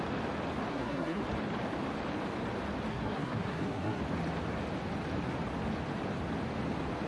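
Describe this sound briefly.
Steady rain falling, a dense, even hiss without breaks or thunder.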